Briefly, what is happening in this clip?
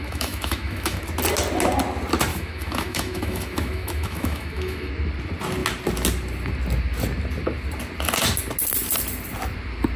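Scattered small clicks and taps.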